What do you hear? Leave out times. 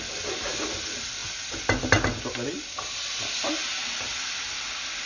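Chopped onion, garlic and courgette sizzling in oil in a frying pan while a spoon stirs them, knocking sharply against the pan now and then.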